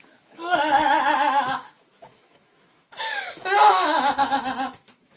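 A boy crying in long wailing sobs: two drawn-out cries with a shaking pitch, the first about half a second in and the second starting about two and a half seconds in, with a short quiet breath between them.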